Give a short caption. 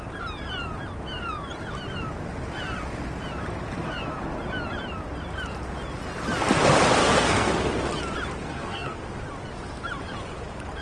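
A flock of birds calls continuously, a dense chatter of short, downward-slurred high calls, over a steady wash of surf.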